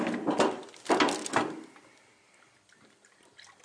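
Liquid hardener poured from its container into a plastic mixing cup of filler primer, in two pours over about the first two seconds, then only faint small knocks.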